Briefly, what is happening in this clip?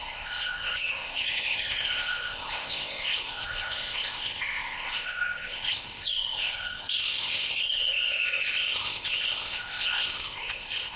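A chorus of wild birds calling.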